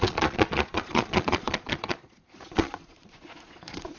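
Cardboard box and its inner tray being handled and slid apart: a quick flurry of rustles, scrapes and taps for about two seconds, then a single knock and quieter shuffling.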